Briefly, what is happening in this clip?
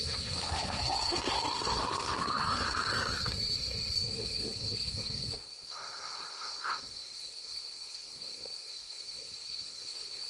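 A steady chorus of insects trills throughout.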